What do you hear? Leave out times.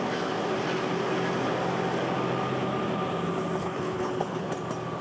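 A train running past on the line.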